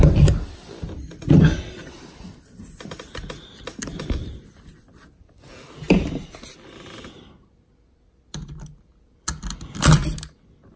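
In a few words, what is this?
screwdriver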